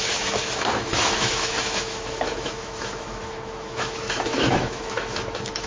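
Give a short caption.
Clear plastic coin-album pages, holding coins in cardboard holders, crinkling and rustling as they are handled and turned.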